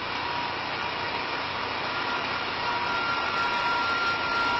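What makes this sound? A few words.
wheel loader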